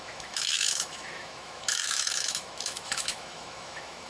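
Adhesive tape runner drawn across cardstock in two short passes, about half a second in and about two seconds in, each a dry rasp with fine ratcheting ticks, followed by a few light clicks.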